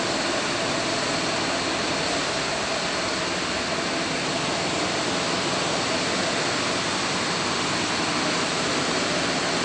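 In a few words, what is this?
bus engine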